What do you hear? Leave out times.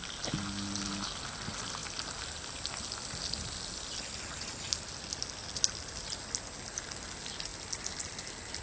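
Water spraying from the handheld nozzle of a NEMO Helio Pressure Shower: a steady hiss with scattered pattering drops as the spray falls on plants and the ground. The stream is running on the pressure from eight foot pumps and is slowly weakening as the tank pressure drops.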